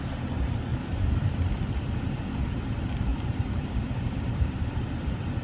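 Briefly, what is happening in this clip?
Low, steady rumble of an Audi A8 heard from inside the cabin as the car is put into reverse and backs up slowly.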